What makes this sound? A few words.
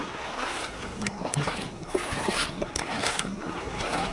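kayak paddle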